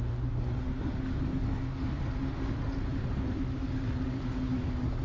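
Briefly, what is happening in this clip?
Bicycle tyres humming steadily on pavement under heavy wind rumble on an action camera's microphone while riding.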